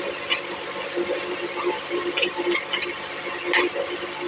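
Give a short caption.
Metal spoon clinking and scraping against a small steel bowl and a plate.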